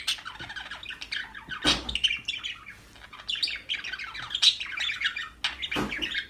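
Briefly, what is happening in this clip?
Two pet budgerigars warbling and chirping to each other in a steady, busy chatter of quick, high notes. A few soft thumps are heard along the way.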